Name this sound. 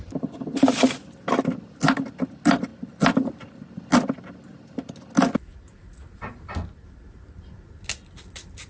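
knife chopping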